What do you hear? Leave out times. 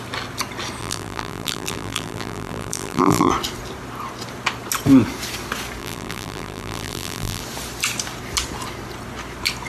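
A person chewing a mouthful of whole kiwifruit, skin and all, with small wet mouth clicks and smacks scattered throughout.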